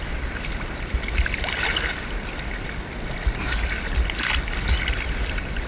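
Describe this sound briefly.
Sea water lapping and sloshing against a waterproof camera housing held at the surface of choppy water, over a steady low rumble.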